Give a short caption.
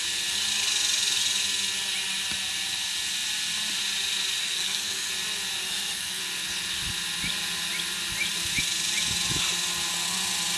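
Small quadcopter drone flying.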